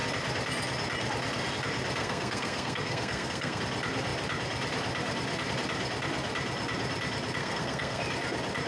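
Onion pakoda batter deep-frying in a large kadai of hot oil: a steady sizzle with frequent small, irregular crackles and pops.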